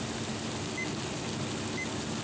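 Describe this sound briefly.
Salt-water brine fizzing and bubbling around the electrodes of a homemade 120-volt AC electrode boiler as about 1,765 watts pass through it, heating it toward the boil. A steady low hum runs underneath.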